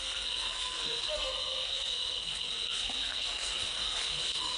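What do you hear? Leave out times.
A steady, high-pitched insect chorus buzzes without a break through the forest. Faint short calls are heard now and then beneath it, along with a few brief rustling noises.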